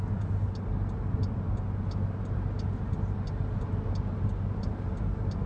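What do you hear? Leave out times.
Steady road and engine noise inside a car's cabin at highway speed, with a strong low hum.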